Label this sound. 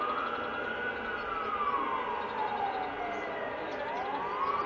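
air-raid siren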